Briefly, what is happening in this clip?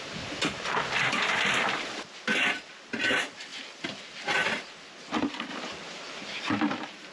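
Hand digging in dry, stony soil: shovels and a hoe biting and scraping into the ground in irregular strokes, with clattering strikes and scrapes between.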